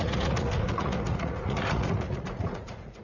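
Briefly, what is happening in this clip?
Electric golf cart driving over rough farm ground.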